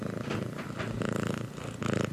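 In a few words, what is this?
cat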